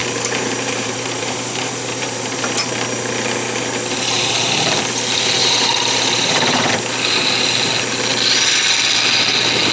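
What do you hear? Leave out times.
Wood lathe running with a steady motor hum. A parting tool cuts into the spinning redwood tenon in repeated bursts of scraping as the tenon is brought down to size.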